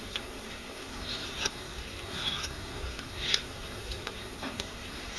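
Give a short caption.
Knife paring the rib bones from a horse mackerel fillet: faint, irregular clicks and short scrapes of the blade against the bones, over a steady low hum.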